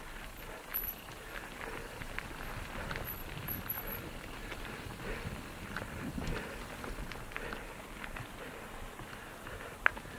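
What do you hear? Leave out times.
Mountain bike rolling down a rocky dirt trail: tyres crunching over gravel and stones, with irregular rattles, knocks and a few sharper clacks from the bike over bumps.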